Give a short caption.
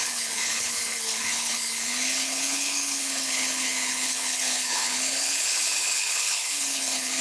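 Handheld rotary tool spinning a small polishing wheel against a diecast metal baseplate.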